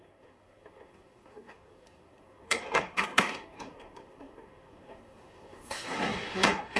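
Metal work stop being fitted to the work stop bar of a Castle 110 pocket cutter. A few sharp clicks and knocks come about two and a half seconds in, then a short scraping rattle with clicks near the end.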